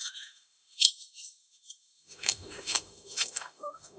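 A small knife cutting through the thick skin of a dragon fruit (pitaya) as it is sliced around the middle. The cuts are faint and crisp: one sharp click about a second in, then a few more short cuts and clicks near the end.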